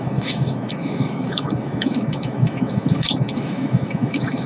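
Hand dental scaler (a Montana Jack) scraping and clicking against a molar inside the mouth: a run of faint, irregular clicks, with one sharper click about three seconds in.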